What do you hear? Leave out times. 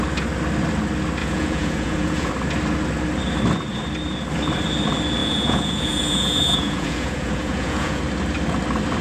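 A vehicle driving along a road: steady engine and road noise.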